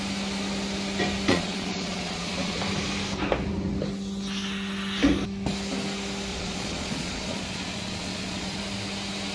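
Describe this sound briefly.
Carpet-cleaning extraction wand sucking water and air through its head as it is worked across the carpet, a steady hiss over the constant hum of the extractor's vacuum motor.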